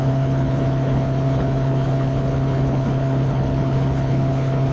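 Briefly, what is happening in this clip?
Glastron speedboat's engine running at speed, a steady drone with wind on the microphone.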